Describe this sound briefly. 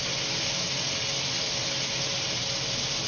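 Boneless chicken thighs frying in a skillet of bacon grease, giving a steady sizzle, while tongs move the pieces in the pan.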